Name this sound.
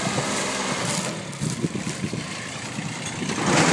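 tractor engine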